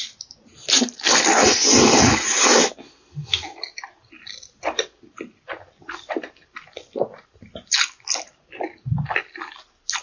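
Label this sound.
eating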